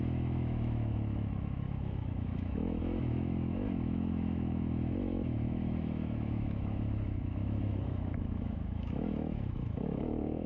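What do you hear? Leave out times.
Off-road dirt bike engine heard on board, revving up and dropping back again and again as the throttle is worked through the twisty trail, with occasional knocks and rattles from the bike over rough ground.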